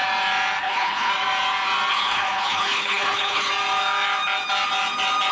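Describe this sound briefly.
Several emergency-vehicle sirens wailing at once, their pitches slowly falling and rising and overlapping one another over a bed of steady tones.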